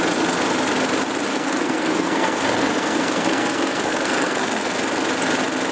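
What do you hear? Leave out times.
Murray riding lawn mower's engine running steadily and evenly as the mower drives across the lawn.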